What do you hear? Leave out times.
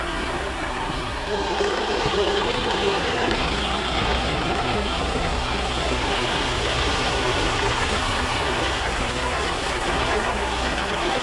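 MTZ-82 Belarus tractor's four-cylinder diesel engine running steadily, heard from inside the cab.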